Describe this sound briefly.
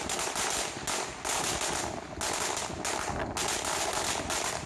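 Thunderbomb firecracker mat going off.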